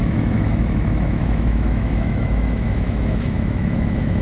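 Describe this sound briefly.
Douglas DC-3's twin Pratt & Whitney R-1830 radial engines running steadily at taxi power, heard from inside the cabin as a loud, even, low drone.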